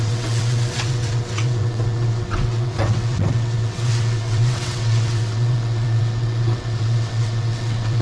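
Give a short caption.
Kitchen handling sounds over a steady low electrical hum: a refrigerator door and the items inside being moved.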